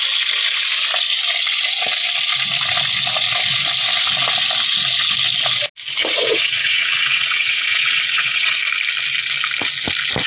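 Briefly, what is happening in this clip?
Chicken pieces frying in hot oil in a metal kadhai: a steady, loud sizzling hiss.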